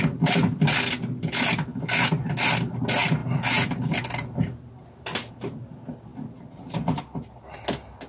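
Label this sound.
hand tool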